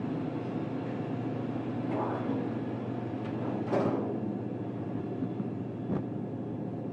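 Steady machine hum of a Screen PlateRite 8600S computer-to-plate platesetter while its lid is lifted and an offset printing plate is handled and laid onto the loading bed: a few knocks and rattles, the loudest about four seconds in, and sharp clicks near the end.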